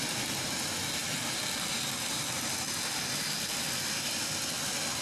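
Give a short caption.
N gauge model of a Toei 12-600 subway train running around a small oval of track.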